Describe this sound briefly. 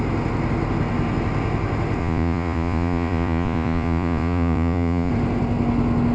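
Heavy truck's diesel engine running steadily, with a constant drone.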